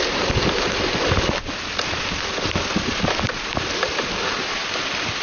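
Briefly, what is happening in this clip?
Mountain bike riding down a rough forest trail in the rain: a steady hiss of rain and tyre noise, with frequent knocks and rattles as the bike goes over rocks and roots.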